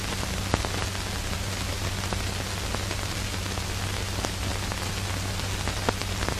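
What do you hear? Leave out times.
Surface noise of an old film soundtrack.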